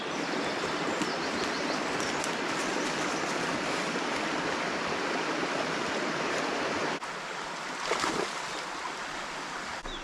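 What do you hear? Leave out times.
Woodland birds calling and chirping in short phrases.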